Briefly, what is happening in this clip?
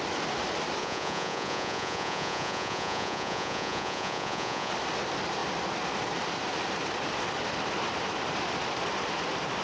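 Heavy rain pouring steadily on the street in a dense, even hiss.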